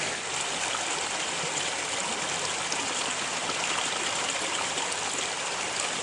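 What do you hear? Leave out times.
Water of a shallow rocky forest stream rushing and babbling over stones in a steady wash.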